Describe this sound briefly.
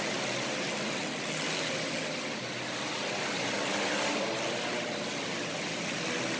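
Several demolition derby cars' engines running and revving at once, loud and continuous, their pitch rising and falling as the cars push and ram.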